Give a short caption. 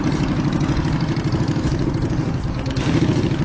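An engine running steadily and loud at close range, with a fast, even pulse to its low rumble.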